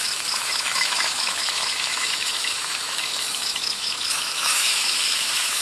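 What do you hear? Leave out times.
Meat frying in a skillet over a charcoal fire.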